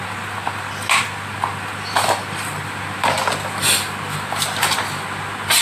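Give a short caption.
A steel knife and its leather sheath being handled: scattered clicks and taps of the blade, with a few short rustles of a paper sheet, over a steady low hum.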